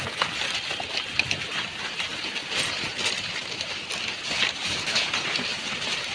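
Herd of black pigs foraging across a rubbish dump, their trotters and snouts rustling through plastic litter: a steady crackling rustle with many small clicks.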